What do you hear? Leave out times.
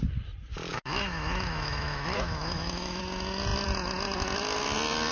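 Traxxas Nitro Slayer's small nitro engine running with a buzzing, chainsaw-like tone.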